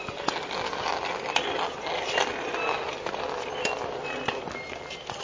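Tennis balls struck by rackets and bouncing on a hard court: sharp pops every second or so, the loudest about one and a half seconds in, with scattered brief high squeaks.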